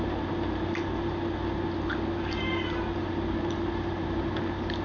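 A pet cat meowing once, a short high call about two and a half seconds in, over a steady low hum, with a light click about a second in.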